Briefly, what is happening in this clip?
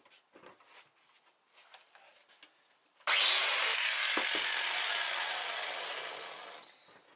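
Handling knocks at the workbench.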